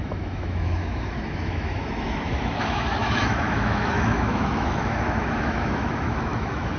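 An SUV drives past on the street, its tyre and engine noise swelling about two and a half seconds in and then fading, over a steady low rumble.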